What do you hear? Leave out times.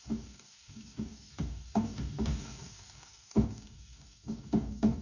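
Wooden spoon stirring mashed potatoes and ground spices frying in hot oil in a metal pot.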